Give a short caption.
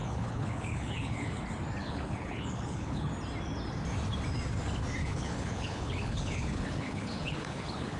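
Outdoor pond ambience.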